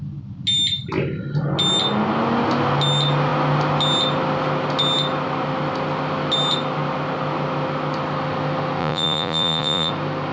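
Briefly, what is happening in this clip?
Prestige PIC 6.0 V2 induction cooktop starting to heat.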